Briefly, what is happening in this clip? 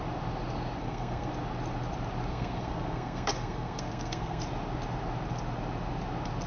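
Scattered light clicks and taps of small parts as a quadcopter frame is handled and assembled.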